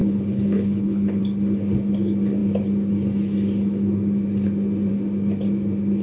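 A steady low hum with a few faint, soft clicks over it.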